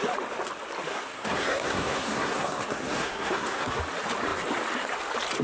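Heavy splashing and churning of shallow river water as people lunge and wade through it, with a stick striking the surface. The splashing grows louder about a second in.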